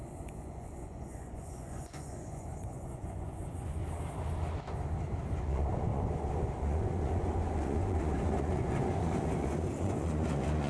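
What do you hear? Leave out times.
WDM-3A ALCO diesel locomotive passing under power. Its deep engine exhaust drone builds as it approaches and passes.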